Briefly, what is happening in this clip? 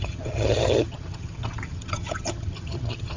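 Close-miked chewing of gristly beef-tendon meatballs (bakso urat), with many small wet mouth clicks and crunches.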